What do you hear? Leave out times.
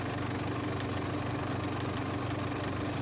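Steady mechanical drone with a low hum of several fixed tones that holds unchanged throughout.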